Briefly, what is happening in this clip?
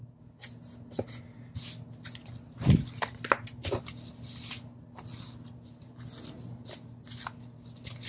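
Paper planner stickers being handled: sheets rustling, stickers peeled from their backing and pressed onto a paper planner page, in scattered soft crinkles and taps.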